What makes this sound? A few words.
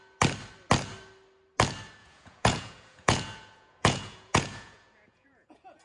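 revolver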